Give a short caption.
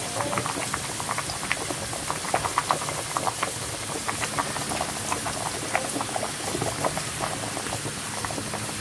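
Sliced mushrooms and minced garlic sizzling in oil in a non-stick frying pan: a steady crackle of many small pops.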